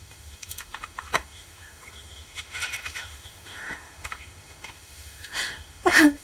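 Hardcover picture book being opened and its paper pages turned: soft rustles and light clicks and taps, with two louder short sounds near the end.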